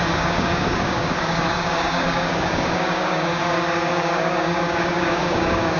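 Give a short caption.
XK X380 quadcopter's motors and propellers running steadily in flight, heard from the drone's own camera.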